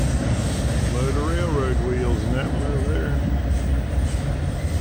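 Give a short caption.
Two freight trains passing each other at close range, their cars rolling by with a loud, steady rumble of wheels on rail.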